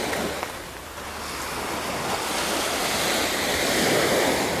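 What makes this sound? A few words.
ocean waves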